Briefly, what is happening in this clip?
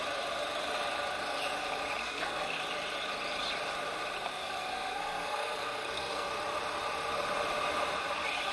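Racing go-kart heard from on board, its motor running continuously at speed, its pitch rising and falling a little through the corners.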